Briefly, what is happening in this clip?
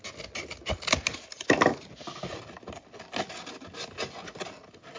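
Scissors cutting thin cardboard: a run of irregular snips and scrapes, with the card rubbing as it is handled.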